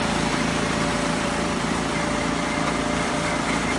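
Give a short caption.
Mini combine harvester's engine and threshing works running steadily while cutting wheat.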